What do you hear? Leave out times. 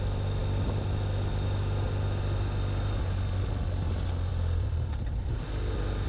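BMW R1200GS's boxer twin engine running steadily at road speed.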